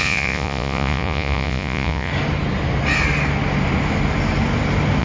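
Two short, harsh bird calls about three seconds apart, over a steady low rumble.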